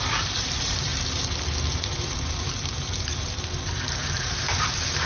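Palmyra-fruit batter fritters frying in hot oil over a low flame: a steady sizzle.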